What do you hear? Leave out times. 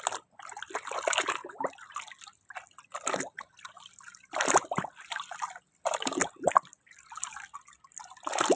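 Muddy water splashing and dripping in irregular bursts as a plastic toy auto rickshaw is swished through it by hand and lifted out to wash it.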